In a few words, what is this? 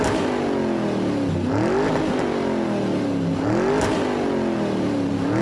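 car engine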